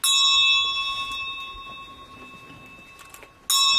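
A small, high-pitched bell struck twice, about three and a half seconds apart. Each strike rings out and fades slowly.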